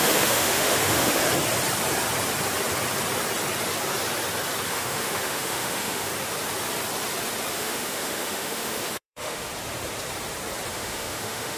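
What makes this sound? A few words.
rushing noise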